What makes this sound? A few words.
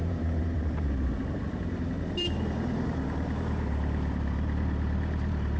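motorcycle engine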